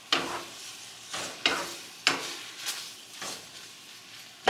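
A wooden spoon stirring tortellini and tomatoes in a wok over a gas flame, scraping against the pan about once a second, with a light sizzle underneath.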